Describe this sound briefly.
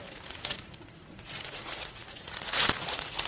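Gift wrapping being crinkled and torn by hand as a present is unwrapped, in irregular rustling bursts.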